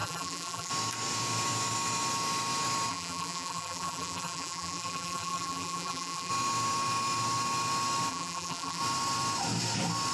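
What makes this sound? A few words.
CNC mill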